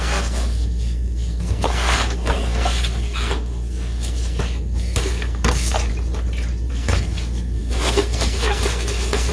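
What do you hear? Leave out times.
Paper towel wiping over a projector's plastic case: a long run of short rubbing swipes, over a steady low hum.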